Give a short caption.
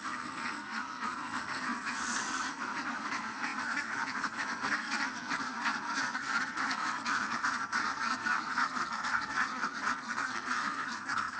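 A large flock of domestic ducks quacking all at once, a continuous dense din of many overlapping calls.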